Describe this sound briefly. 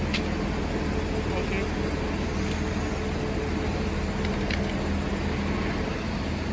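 Bus engine idling close by: a steady low hum that holds even throughout.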